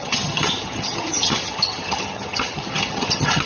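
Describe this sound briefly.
A basketball bouncing on an outdoor hard court during a pickup game: irregular dribbles and thuds, with short high squeaks scattered through.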